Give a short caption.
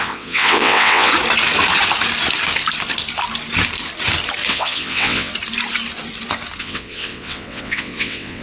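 Shallow water sloshing and splashing as a hand net is swept through it and legs wade about, in uneven surges.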